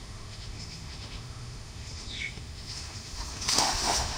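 A cast net landing flat on pond water about three and a half seconds in: one short splash as its weighted rim hits the surface. Birds chirp in the background.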